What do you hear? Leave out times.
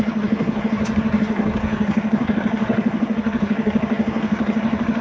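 Kenworth semi-truck's diesel engine idling steadily, with an even, rapid pulse.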